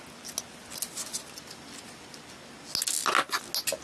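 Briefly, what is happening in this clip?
Needle-nose pliers and thin wire handled by nitrile-gloved hands.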